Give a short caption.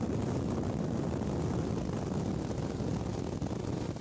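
Picklefork tunnel-hull race boat's engine running hard at speed under a heavy rush of wind and water.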